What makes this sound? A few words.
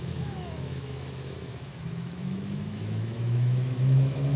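vehicle engine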